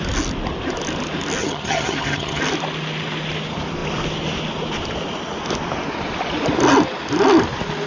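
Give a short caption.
Steady rush of river water.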